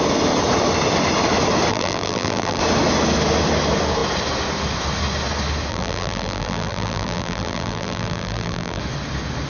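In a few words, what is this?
train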